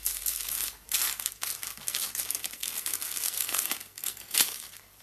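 Clear plastic bag crinkling in irregular crackles as it is handled and opened to take out a metal drive adapter bracket. There is a sharper crackle a little before the end, then it goes quiet.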